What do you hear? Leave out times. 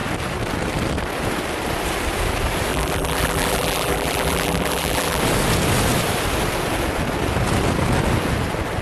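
Heavy wind buffeting the microphone of a motorcycle riding at about 48 km/h: a loud, steady rushing noise with the bike's road and motor sound mixed beneath.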